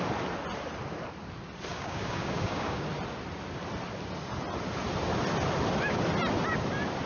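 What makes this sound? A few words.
ocean waves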